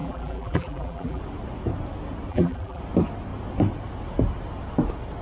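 Footsteps at a steady walking pace, just under two steps a second, each a dull knock, over a low steady rumble.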